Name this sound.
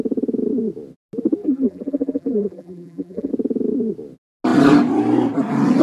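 farm animal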